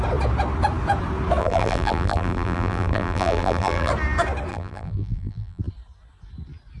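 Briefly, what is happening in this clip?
Cochin bantam chickens clucking and calling, with a rooster crowing.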